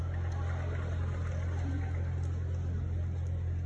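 A steady low hum with a faint, even background noise and no speech.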